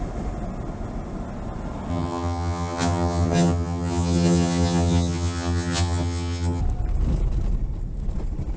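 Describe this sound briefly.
Car driving, heard through a dashcam.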